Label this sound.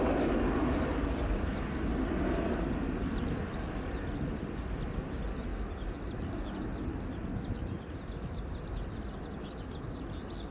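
jet airliner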